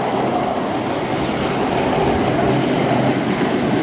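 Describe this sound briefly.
Gauge 3 model train of a GWR pannier tank and coaches running along garden-railway track, a steady rumble of wheels on the rails.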